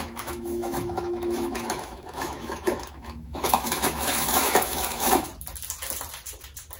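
Cardboard box of caramel stroopwafels being opened by hand, and the plastic packet of waffles inside pulled out and handled.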